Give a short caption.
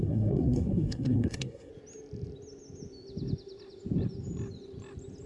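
Open-air moorland sound: small birds singing in quick, high, repeated trills.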